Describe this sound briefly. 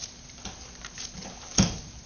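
Great Pyrenees gnawing a bone, making irregular sharp clicks and knocks with gaps between them.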